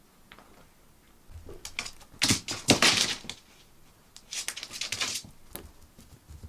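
A small dog's claws clicking and scrabbling on the floor, in two bursts of rapid, sharp clicks about two seconds apart.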